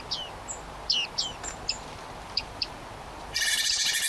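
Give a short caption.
Bearded reedlings calling: a scattered string of short, high, sharp call notes, some single and some in quick pairs or triplets.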